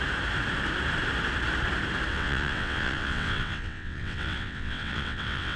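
Wind rushing over a motorcycle-mounted camera at highway speed, over the low drone of the bike's engine and tyres. The rush is steady, easing briefly about four seconds in.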